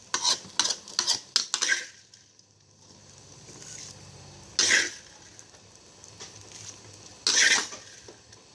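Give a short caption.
A cooking utensil scraping and clattering against a pot as food is stirred, in quick repeated strokes.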